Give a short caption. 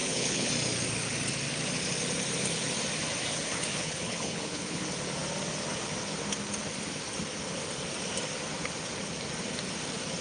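City road traffic heard from a moving bike: a steady rush of road and wind noise, with car and truck engines running in the lanes alongside.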